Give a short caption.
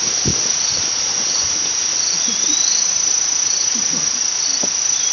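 Insects in a summer field making a steady, high-pitched drone.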